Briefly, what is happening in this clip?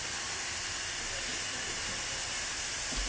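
Steady hiss of room tone, with a few soft low thumps as the camera is carried through the rooms.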